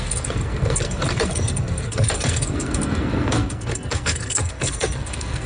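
Bunch of car keys jangling, with a series of sharp clicks, as the key goes into the Mercedes Sprinter van's ignition and is turned to switch the ignition on. A low steady rumble runs underneath.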